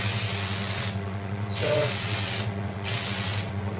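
Gravity-feed spray gun spraying glaze onto a pot in three short hissing bursts of about a second each. The steady hum of a spray-booth extraction fan runs underneath.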